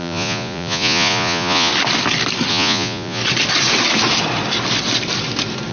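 Cardboard egg flat crinkling and rustling as it is handled in a plastic tub, in two spells, about one and a half seconds in and again about three and a half seconds in.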